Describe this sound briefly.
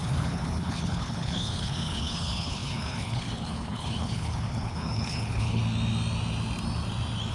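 Petrel FPV drone's propellers whining faintly in flight, the pitch gliding up and down as the throttle changes, over a steady low rumble.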